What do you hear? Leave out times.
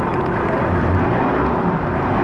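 A small truck's engine running steadily, a low even drone with outdoor street noise.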